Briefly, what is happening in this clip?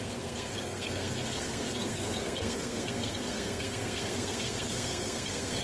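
Hot oil in a wok sizzling and crackling steadily as fritters deep-fry, with a dense patter of small pops.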